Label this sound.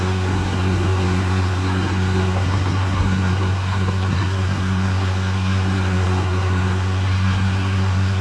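dozer engine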